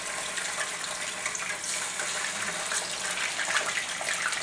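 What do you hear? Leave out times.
Soy-sauce-coated chicken drumsticks frying in hot oil in an electric skillet: a steady sizzle with many small crackles as the pieces go in.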